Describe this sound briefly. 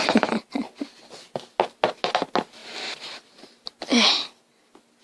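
Scattered taps, clicks and short rustles of a plastic pony figure and a toothpaste tube being handled and set down on a hard floor.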